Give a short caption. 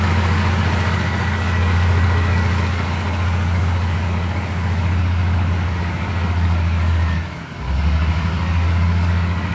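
Komatsu D58P crawler bulldozer's diesel engine running steadily with a deep drone as it pushes dirt.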